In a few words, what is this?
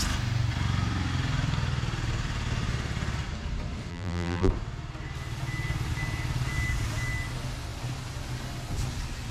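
truck engine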